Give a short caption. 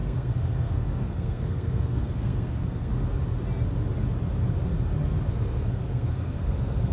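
Steady road and engine noise inside a car's cabin while driving on a highway, a low, even hum with no sudden sounds.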